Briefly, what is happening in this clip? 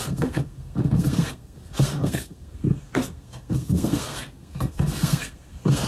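Lightweight spackling paste being spread and smoothed over a round cardboard box with a spreading tool: irregular soft scrapes and dabs, some quick, some drawn out.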